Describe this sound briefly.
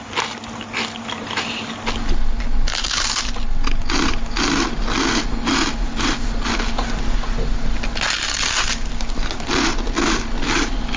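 Crisp toasted bread being bitten and chewed with loud crunches.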